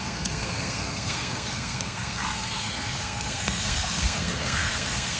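Chicken korma simmering in a large metal degh over a fire, a steady hiss with no clear strokes or beats.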